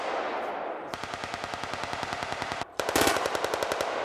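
Machine gun firing rapid automatic fire in a long run of evenly spaced shots. A brief pause comes about three seconds in, then a louder burst, and another burst near the end.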